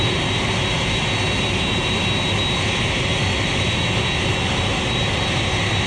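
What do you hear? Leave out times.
Steady jet whine and rushing noise from a Boeing 747-400 on pushback, with a thin high steady tone.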